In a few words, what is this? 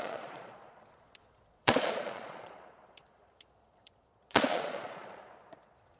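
rifle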